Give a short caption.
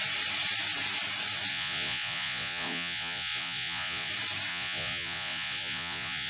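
Food sizzling in a frying pan on a gas stove as it is stirred, a steady hiss that slowly grows quieter.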